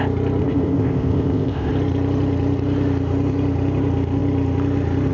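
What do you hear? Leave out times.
Yamaha MT-09's three-cylinder engine running at low revs.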